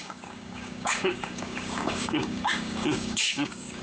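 A monkey giving a run of short, squeaky calls, about six from a second in onward, some of them rising quickly in pitch.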